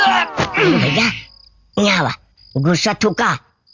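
A cricket trills as a thin, steady, high tone that comes and goes, starting about one and a half seconds in. It sits under short bursts of voices that carry no clear words.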